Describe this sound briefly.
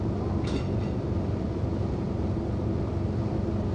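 2002 NABI 40LFW transit bus with a Detroit Diesel Series 50 four-cylinder diesel: a loud, steady drone that is mostly the cooling fan.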